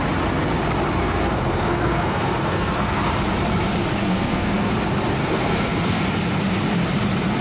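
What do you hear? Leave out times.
Two Class 37 diesel locomotives with English Electric V12 engines pulling a passenger train away from the platform, their engines running steadily under power as they pass.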